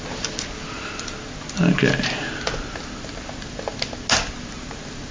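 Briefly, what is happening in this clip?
Computer keyboard typing: scattered light key clicks.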